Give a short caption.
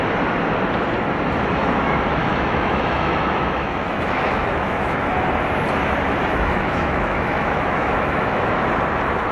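Jet airliner engines running, a loud, steady rush of noise.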